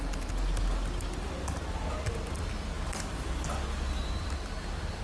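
Computer keyboard typing: scattered, irregular keystroke clicks, one louder click about three seconds in, over a low steady hum.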